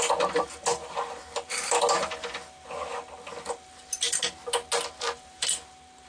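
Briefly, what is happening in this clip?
Irregular metallic clicks and clinks from hands working at a lathe's four-jaw chuck, in short clusters with quiet gaps, as the finished bored plate is freed from the jaws.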